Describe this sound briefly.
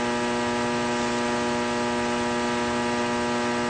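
Steady electrical mains hum, with a few faint clicks.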